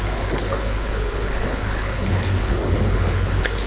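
Computer mouse clicked three times, each click a quick double tick of press and release, over a steady low hum.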